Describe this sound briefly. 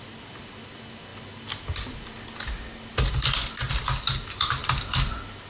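Computer keyboard typing in short bursts of keystrokes.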